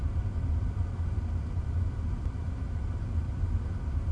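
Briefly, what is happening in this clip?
Steady deep rumble of a locomotive standing at idle, with a faint hiss above it.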